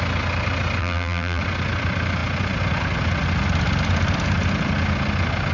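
Tata 207 pickup's diesel engine idling steadily.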